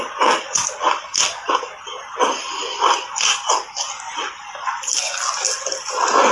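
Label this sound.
ice chewing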